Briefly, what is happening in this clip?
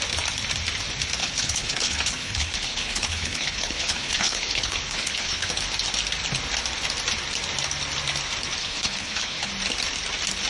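Steady rain falling on garden shrubs, grass and leaves: an even hiss dotted with many sharp ticks of separate drops, with a low rumble underneath.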